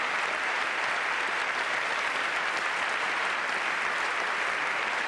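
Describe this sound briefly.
A large theatre audience applauding steadily, a dense continuous clapping.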